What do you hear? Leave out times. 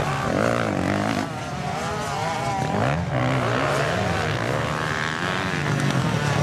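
Several motocross bikes racing, their engines revving up and down with pitches that rise, fall and overlap.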